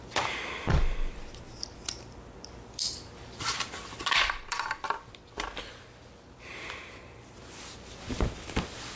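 Scattered clicks, knocks and rustles of a plastic bicycle helmet being taken off and handled, along with clothing rustling. The loudest sharp snap comes a little over three and a half seconds in.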